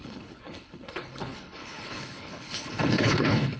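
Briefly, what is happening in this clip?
Cardboard boxes being handled and opened: a few knocks and rustles.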